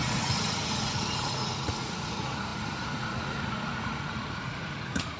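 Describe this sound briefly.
A distant engine hums steadily under wind and surf.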